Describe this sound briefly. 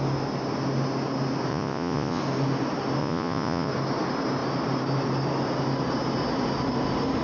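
Milan Metro Line 1 train pulling out of the station.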